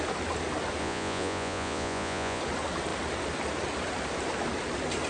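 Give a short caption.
Shallow rocky stream flowing steadily around a wading angler.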